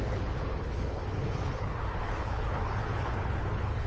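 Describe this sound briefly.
Steady wind and road rumble on the microphone of a camera carried on a moving bicycle, with the sound of motor traffic going by.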